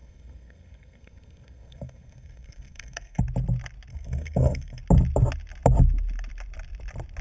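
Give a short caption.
Water slapping and sloshing against a Hobie kayak's hull and the camera mounted at its waterline.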